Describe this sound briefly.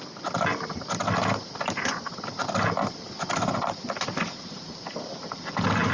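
Small yellow-handled carving knife cutting into a raw pumpkin.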